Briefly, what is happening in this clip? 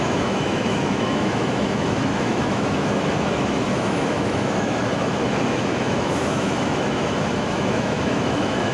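Steady hum and whir of an E7/W7-series Shinkansen standing at the platform, its onboard equipment running, against the noise of a large station hall. The sound stays even with no build-up.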